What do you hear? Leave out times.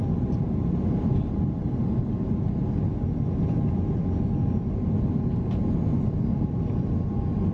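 Steady rumble of an airliner in flight heard from inside the passenger cabin on descent: engine and airflow noise.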